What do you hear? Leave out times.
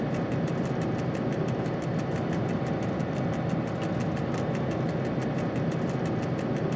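VR Class Dr12 diesel locomotive's engine running with a steady drone, heard from inside the driver's cab while the locomotive is moving.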